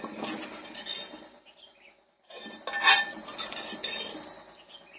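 A metal spoon stirring and lifting thick rice kheer in a pot, clinking and scraping against the pot, loudest at the start and again about three seconds in.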